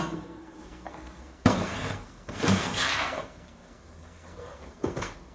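Kitchen handling knocks and scrapes: a large stainless-steel pot with its lid is set down and shifted on a glass-ceramic cooktop, and an oven door is shut, four separate knocks in all.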